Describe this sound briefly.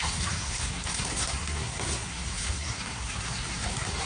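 Waterside outdoor ambience: a steady low rumble with faint trickling water and scattered light ticks.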